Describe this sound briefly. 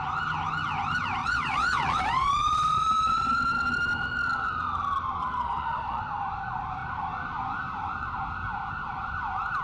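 Emergency vehicle sirens approaching and growing steadily louder. A slow wail.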